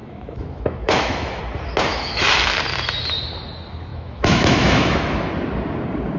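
Aerial fireworks bursting overhead: about five sharp bangs, the loudest a double bang about four seconds in, each burst followed by crackling. A high whistle falls slightly about two to three seconds in.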